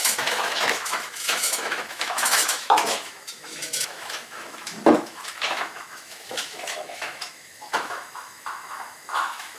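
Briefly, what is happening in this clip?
A plastic cup knocking and scraping in a pot as blended bean batter is scooped and poured into moi moi pouches, with plastic pouches rustling.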